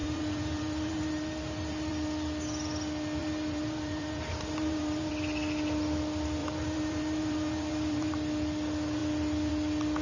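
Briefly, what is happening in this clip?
A steady hum at one unchanging pitch, with a fainter higher overtone, over low background noise.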